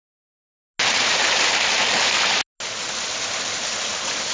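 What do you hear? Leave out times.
Small garden waterfall: water splashing and running over rocks as a steady hiss.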